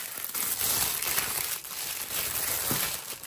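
Clear cellophane wrapping around an Easter egg crinkling steadily as it is pulled open by hand.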